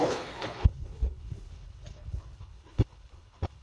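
Voices chatting in the first second. Then a few faint, dull low thuds of bodies and feet on foam judo mats, the first about a second in.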